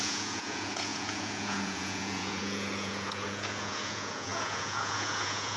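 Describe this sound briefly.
Komatsu hydraulic excavator's diesel engine running steadily with a low hum while its arm pushes against a tree.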